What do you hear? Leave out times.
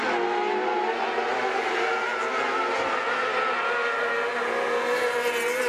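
Autocross junior buggies racing on a dirt track. Their engines run at high revs and the pitch rises and falls with throttle changes. The sound swells louder several times as cars pass close by.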